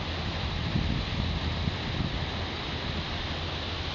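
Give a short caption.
Surf washing onto the shore as a steady hiss, with wind buffeting the microphone.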